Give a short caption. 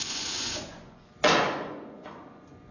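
Angle grinder cutting a steel roof bow in several loud bursts, each starting sharply and dying away.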